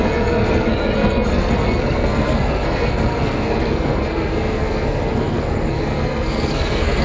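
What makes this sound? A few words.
diesel locomotive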